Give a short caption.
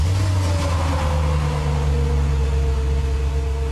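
Audi B7 S4's 4.2-litre V8 with a Milltek exhaust, heard close at the tailpipes, starting up.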